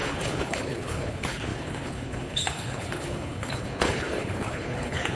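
Table tennis balls clicking off tables and rackets at several tables at once: scattered, irregular clicks, with a sharper knock about four seconds in.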